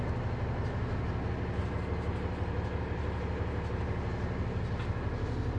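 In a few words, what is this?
tow truck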